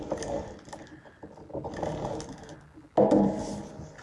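Cardstock and patterned paper being handled and shifted on a craft mat: soft rustling and small scattered clicks, then one sharp knock about three seconds in as a piece is set down.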